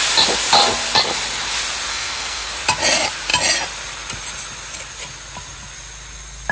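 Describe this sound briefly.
Ground chilli paste sizzling in hot oil in a steel wok, just added and being stirred with a metal spatula. The sizzle fades steadily.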